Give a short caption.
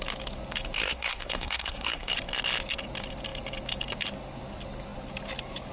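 Quick, light metallic clicks and rattles of small metal trunk hardware being handled and worked in the hands.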